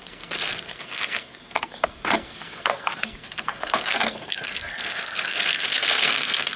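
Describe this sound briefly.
Cardboard camera box and its packaging being handled: rustling and crinkling, scrapes and clicks.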